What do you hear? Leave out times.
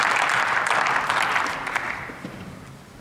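Members of parliament applauding, many hands clapping at once, at the close of a speech.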